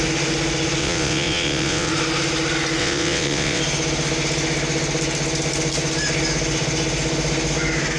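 Steady hum of a running motor, holding one pitch with no change in speed.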